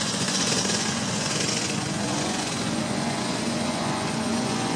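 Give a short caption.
Mintor 50cc two-stroke petrol engine of a large radio-controlled aerobatic plane running in flight.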